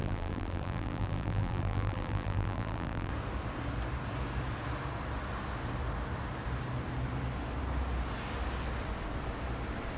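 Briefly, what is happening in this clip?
Outdoor city ambience: a steady low rumble of road traffic, swelling a couple of times as vehicles pass.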